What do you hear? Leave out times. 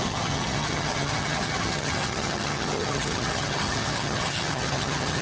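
A large sedan's engine running at idle as it pulls up and stops.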